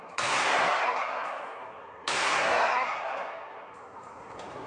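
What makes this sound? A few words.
handgun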